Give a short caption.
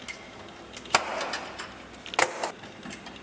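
Hands and tools at work on electrical wiring, connecting wires at a meter and fuse carrier: scattered clicks, knocks and short scrapes over steady background noise.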